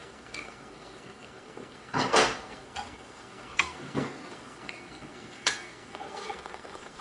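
Spoons and forks clinking and scraping against plates and soup bowls during a meal: a handful of separate clinks, two of them much louder than the rest, about two seconds in and again about five seconds later.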